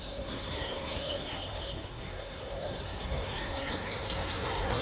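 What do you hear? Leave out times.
Carp splashing and thrashing at the canal surface.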